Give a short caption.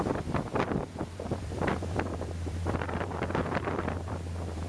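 A 34 Luhrs boat's engines running steadily under way at speed, a constant low drone.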